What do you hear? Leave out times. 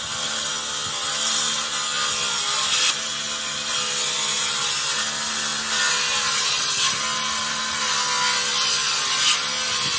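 Stationary woodworking machine cutting a wooden board, loud cutting noise over the motor's steady hum.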